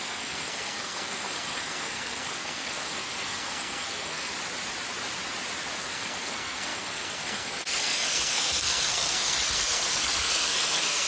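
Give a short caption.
Rushing water of a small mountain creek and its waterfall, a steady wash.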